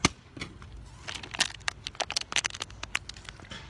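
Phone handling noise: an irregular run of sharp clicks and knocks as the phone rubs and bumps against a cotton shirt, busiest in the middle.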